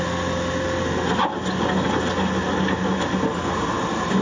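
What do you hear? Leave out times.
Bobcat S570 skid steer loader's 61 hp Doosan diesel engine running steadily while the machine works its bucket and drives over gravel.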